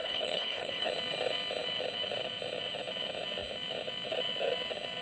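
Handheld RF radiation meter's loudspeaker playing back the microwave signals it picks up: a steady buzzing drone with a rapid flutter running through it. The loud noise marks strong radiation at this spot, with the meter reading near 2,000 µW/m².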